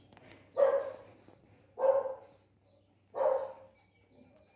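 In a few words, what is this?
dog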